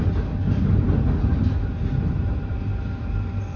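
Paris Métro train running, a steady rumble of wheels on rails with a faint steady whine above it, heard from inside the carriage.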